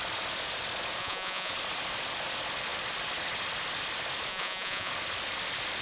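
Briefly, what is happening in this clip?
A Ridgid Octane 18-volt brushless impact driver and a Hitachi/Metabo triple hammer impact driver hammering at once. They are driving half-inch lag screws into a wooden 4x4 with no pilot holes, making a loud, steady noise.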